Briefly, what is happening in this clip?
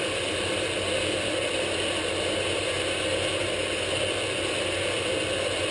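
Dodge Ram's 5.9 L Cummins inline-six turbo-diesel idling with a steady, dense clatter just after a cold start. Its exhaust brake is loading the engine, which fades in as the air system builds pressure.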